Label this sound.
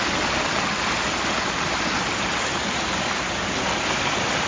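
ambient noise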